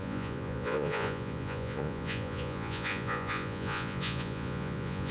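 Metal hardware being handled on a workbench: a bolt and nut knocking against a steel tray and a glass jar. Two louder knocks come about half a second in, then lighter scattered clicks and clinks.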